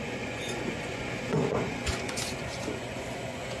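A few sharp clinks and knocks of a coffee scoop against glassware as ground coffee is spooned into a paper filter in a glass Chemex; the loudest knock comes about one and a half seconds in.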